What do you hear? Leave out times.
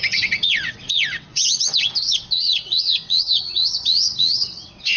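White-rumped shama singing.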